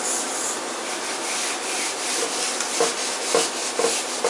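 Handheld whiteboard eraser rubbing across the board, wiping off marker writing. A faint steady rubbing, then about five short strokes in quick succession near the end.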